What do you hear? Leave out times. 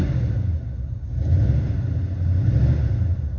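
1977 Chevrolet Camaro Z28's V8 running rough just after starting, revved in about a dozen throttle blips that rise and fall in pitch between low running.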